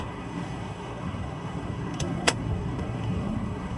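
Steady low outdoor rumble, with two short sharp clicks: one just after the start and one about two and a half seconds in.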